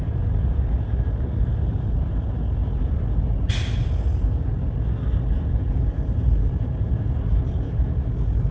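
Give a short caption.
Steady low rumble of the ferry Salamanca underway at sea, her engines and hull heard from inside a passenger deck.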